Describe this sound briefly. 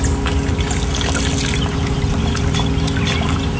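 A thin stream of water trickling and splashing steadily into lake water, over a steady low rumble.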